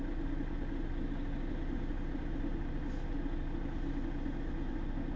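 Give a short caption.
Mercedes-Benz Citaro G C2 articulated bus's diesel engine idling at a stop, a steady low hum.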